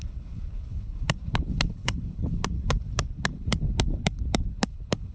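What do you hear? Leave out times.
Hand tool chipping into a hard clay bank to loosen quartz points: some scraping.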